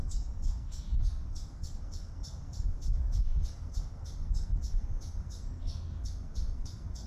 Geese, Fishing, Birds, Nature preserve.
IL, USA, 22 September 2010, 10:00